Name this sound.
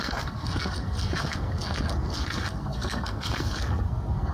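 footsteps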